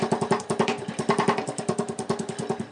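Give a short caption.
Granite pestle pounding a coarse curry paste of dried chillies, lemongrass, garlic and shallots in a granite mortar.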